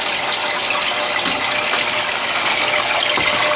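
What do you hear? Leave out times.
Steady running, splashing water from an aquarium's filter return, with a faint low hum underneath.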